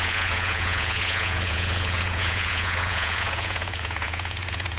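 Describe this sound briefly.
Steady rotor and motor drone of a flying aircraft.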